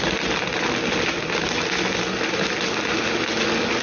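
High-speed countertop blender running steadily and noisily, pulverising cooked lobster carcasses and vegetables in hot liquid.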